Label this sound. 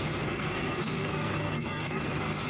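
disc sander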